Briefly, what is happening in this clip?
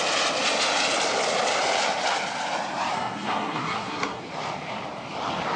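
Lockheed Martin F-35A's Pratt & Whitney F135 turbofan on landing approach with gear down. A high engine whine that dips and wavers in pitch sits over a rushing jet noise.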